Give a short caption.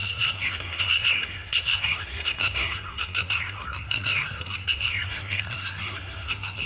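Birds calling.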